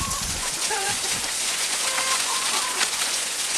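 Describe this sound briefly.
Water gushing steadily from the open end of a gravity-fed irrigation pipe and splashing down, a hiss that slowly grows a little louder. Short clucks from hens come through at intervals.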